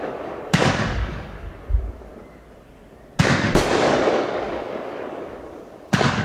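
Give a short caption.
A 500-gram finale rack of nine 3-inch mortar tubes firing aerial shells.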